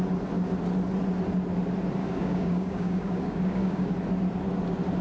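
LCAC air-cushion landing craft running at high speed, its gas turbines and ducted propellers making a steady drone that holds one low pitch over a wash of noise.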